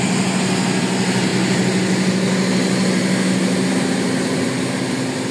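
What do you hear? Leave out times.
Diesel generator set of a stainless-steel train power car running with a steady hum as the passenger train set rolls slowly past.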